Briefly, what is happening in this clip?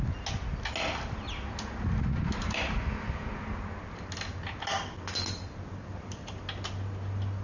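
Scattered metallic clicks and taps from fitting a new spark plug into a Briggs & Stratton lawn mower engine.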